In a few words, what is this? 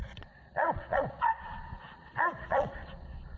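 dog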